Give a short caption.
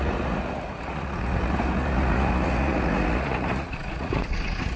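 JCB backhoe loader's diesel engine working, its pitch and loudness shifting with load as the front bucket pushes and levels soil. A few sharp knocks come through.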